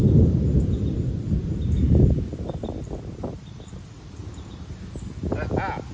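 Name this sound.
arrow impact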